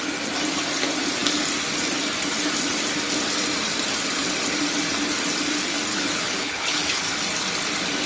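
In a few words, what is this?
water tap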